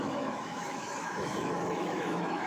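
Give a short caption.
Tanker-mounted sanitizer sprayer running steadily: its engine-driven pump and the pressurised disinfectant spray from the hose make an even, continuous rushing noise.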